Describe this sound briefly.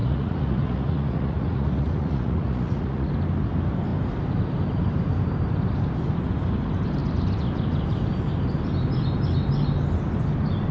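Steady low rumble of road traffic crossing the bridge, with outdoor noise.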